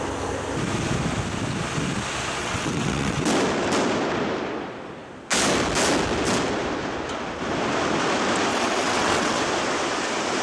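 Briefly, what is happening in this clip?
Explosives felling of structural-steel steam boilers: blasts and the loud rumbling crash of the collapsing steel and debris.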